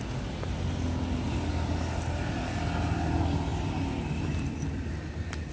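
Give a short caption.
Road traffic passing on the street below.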